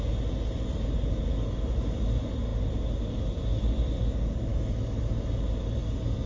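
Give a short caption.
Boeing 777-300ER's GE90 jet engines at taxi idle: a steady low rumble with a faint high whine held throughout.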